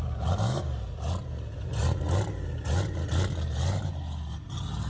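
Modified Fox-body Ford Mustang's engine revved hard in repeated short blips, about two a second, as the car pulls away.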